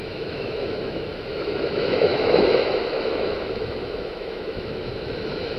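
Small waves of shallow surf washing in over sand and around wading feet, a rushing wash that swells about two seconds in and then eases back.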